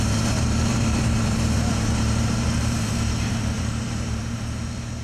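A heavy engine running steadily with a low, even hum, fading out over the last two seconds.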